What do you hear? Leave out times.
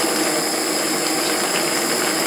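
Steady hiss of a gas stove burner under a pan of simmering soup, with a few faint clicks of a ceramic spoon working miso through a metal mesh strainer.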